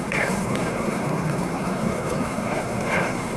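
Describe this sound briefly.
Thick kaldereta sauce simmering in a nonstick pan while a plastic spoon stirs it, with a few sharp clicks as the spoon knocks against the pan. A steady low hum runs underneath.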